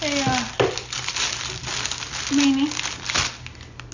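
Plastic packaging crinkling and rustling in quick, irregular crackles as items are pulled out of a gift box and unwrapped.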